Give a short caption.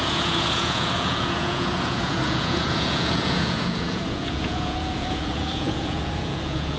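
Claas Jaguar 940 forage harvester running under load as it chops standing maize, a dense, steady machine noise.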